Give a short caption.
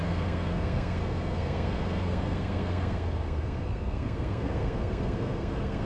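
Engine of a vehicle running as it drives slowly along a road.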